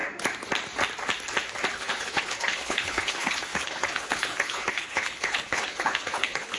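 An audience starts applauding all at once and keeps clapping steadily.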